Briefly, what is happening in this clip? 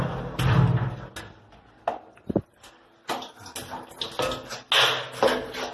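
Water from a bucket thrown against a soaped glass shower enclosure to rinse it.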